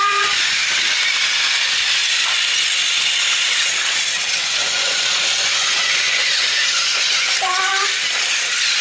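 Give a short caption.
Steady whirring hiss of battery-powered TrackMaster toy train motors and wheels running on plastic track.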